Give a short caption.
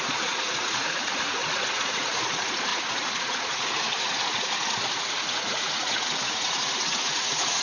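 Muddy floodwater rushing out of a concrete culvert and splashing around a man's legs and a push net held in the current.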